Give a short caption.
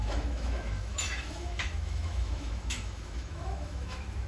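A few light, sharp clicks and taps, spaced unevenly, as chapatis are lifted and turned with a metal spatula on a griddle over a gas burner. A faint steady low hum runs underneath.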